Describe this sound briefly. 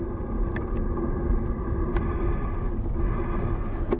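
Steady low rumble of wind and road noise on a bike-mounted camera's microphone while riding.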